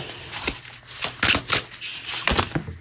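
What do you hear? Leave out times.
A deck of oracle cards being shuffled and handled by hand: about a dozen sharp, irregular clicks and snaps of card edges.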